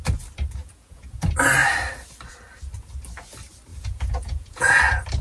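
Two long breaths out, about three seconds apart, with scattered light clicks and taps of metal from hands and tools on a VW Transporter T5's steering lock housing.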